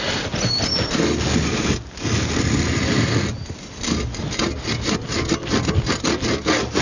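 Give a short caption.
Hand saw crosscutting through a squared timber beam: a long run of steady, even back-and-forth strokes of the blade in the wood.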